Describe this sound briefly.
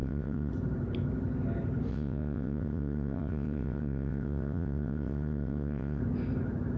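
Steady low background hum and rumble with a constant pitch, with a few faint ticks.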